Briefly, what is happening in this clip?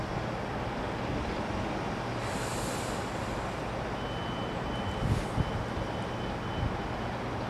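Steady hum and rushing of airport apron machinery.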